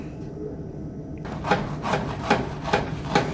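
A knife sawing through a long crusty sandwich roll, a quick run of short scraping strokes, several a second, starting after a quiet second and a half.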